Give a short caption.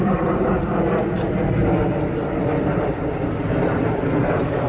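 A vehicle's engine running with a steady drone.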